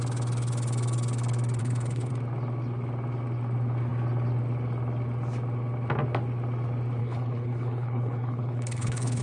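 Shop-built V-drum sander running with a steady hum while a large plywood piece is pushed by hand across its sandpaper-wrapped drum. There are two quick ticks about five and a half seconds in.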